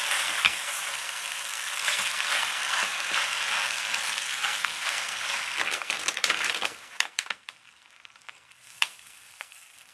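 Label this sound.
stir-frying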